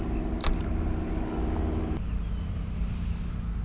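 Wind rumbling on the microphone, with a steady low hum that drops away about two seconds in and a single sharp click just under a second in.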